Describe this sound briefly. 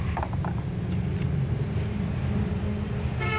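Clear plastic blister packaging being handled, a few light clicks over a steady low rumble.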